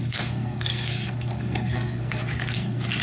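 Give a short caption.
Paper crinkling and tearing in many short rustles and rips as a child opens a wrapped present by hand, over a steady low hum.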